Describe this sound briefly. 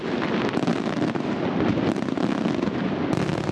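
Fireworks display going off in a dense, continuous barrage of bangs and crackling reports that run together into a steady din.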